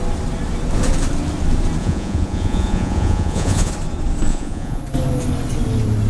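Cabin noise of a 2012 Nova LFS city bus under way: steady engine and road rumble. A drivetrain whine falls in pitch as the bus slows, then settles on a lower steady tone near the end.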